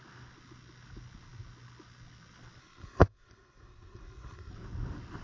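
Water lapping against a wooden pier with a low rumble of wind. Two sharp knocks cut through it: a loud one about three seconds in and a lighter one near the end.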